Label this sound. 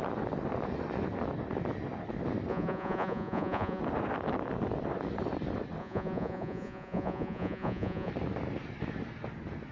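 aircraft engine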